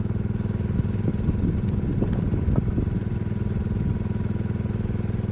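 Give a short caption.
1975 Case 224 garden tractor's engine running steadily, driving a homemade hydraulic wood splitter. Scattered knocks and cracks of firewood being split and handled sound over it.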